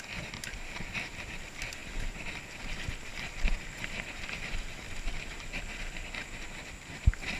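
Mountain bike rolling over a dirt trail: a steady rumble from the tyres and rattling of the bike, with two sharp knocks from bumps, one about halfway and one near the end.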